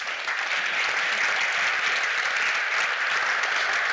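Audience applauding, building to full strength within the first half second and then holding steady.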